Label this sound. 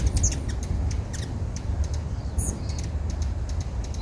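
hummingbird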